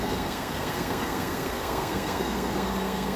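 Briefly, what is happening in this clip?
Sulzer 6-62RTA two-stroke slow-speed marine diesel main engine running at full speed: a loud, steady engine-room noise with a constant high whine and no change in pace.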